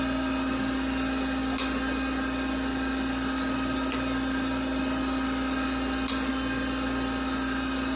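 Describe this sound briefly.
DoALL automatic surface grinder running.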